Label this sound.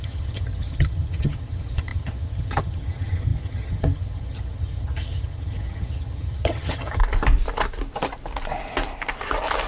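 card packs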